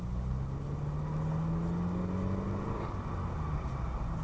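Car engine and road noise heard from inside the cabin while driving slowly, a steady hum whose pitch rises gently for a couple of seconds.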